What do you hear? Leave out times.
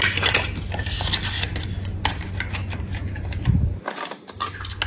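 A cassette's folded paper J-card insert and its clear plastic case being handled: paper rustling and light plastic clicks.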